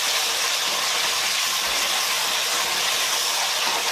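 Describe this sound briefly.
Spiced fish-curry gravy sizzling and bubbling in an aluminium kadai as a steady hiss.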